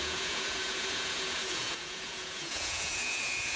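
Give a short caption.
Porter-Cable worksite table saw running and ripping a piece of plywood.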